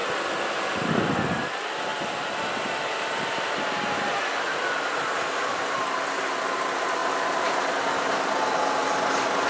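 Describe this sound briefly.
Heavy diesel tractor unit pulling a low-loader trailer, its engine running and growing steadily louder as it approaches and draws up close.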